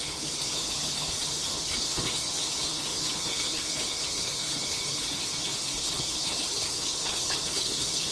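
Electric tabletop grill sizzling softly as chicken skewers cook, a steady even hiss, with a faint click or two.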